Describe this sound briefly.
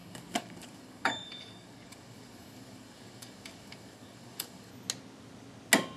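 Drum brake hold-down spring and retainer cup being worked onto the shoe's hold-down pin with a hold-down tool: scattered metal clicks and clinks, a few ringing briefly.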